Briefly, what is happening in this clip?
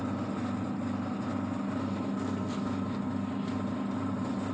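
Rotary drum chicken plucker running steadily: a constant low motor hum while chickens tumble against the rubber plucking fingers inside the spinning drum.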